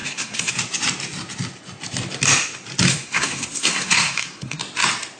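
Thin metal pry tool sawing back and forth through softened adhesive under a smartphone's cracked glass back panel, in quick, irregular scraping strokes with small clicks.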